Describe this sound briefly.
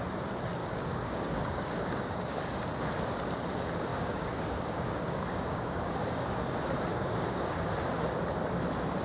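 Steady wash of sea water with wind noise on the microphone, and a faint low hum underneath.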